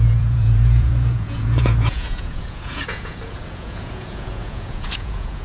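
Knife cutting limes on a wooden chopping board, with a few sharp taps of the blade, over a low rumble that cuts off suddenly about one and a half seconds in.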